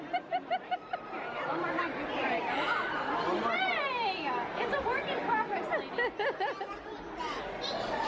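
Overlapping chatter of several voices, among them high young girls' voices, with the general hubbub of a busy restaurant dining room.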